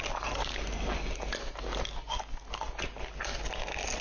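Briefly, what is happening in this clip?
Crunching and chewing of a crisp, crumb-coated bun bitten into close to the microphone, with many small crackles from the crust.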